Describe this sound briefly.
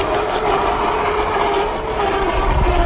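Electric motor and drivetrain of a 1/10-scale Boom Racing BRX01 RC crawler, whining steadily as it drives, its pitch wavering with the throttle. Scattered sharp clicks and knocks come through.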